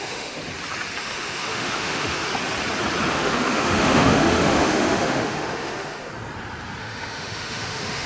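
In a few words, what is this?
ocean waves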